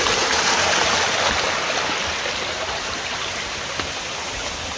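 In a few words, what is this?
stream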